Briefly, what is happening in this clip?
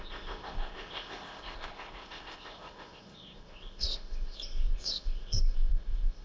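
Narrow-gauge Rio Grande 2-8-2 Mikado steam locomotives working: a locomotive hauling a freight train chuffs under a low rumble.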